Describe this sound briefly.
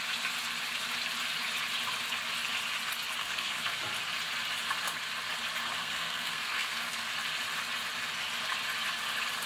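Kupaty sausages sizzling steadily in hot fat in a frying pan, while a wooden spatula turns them.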